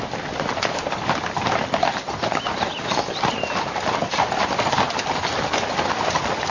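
Hooves of several ridden horses clip-clopping on a dirt track, many hoofbeats overlapping in an uneven run.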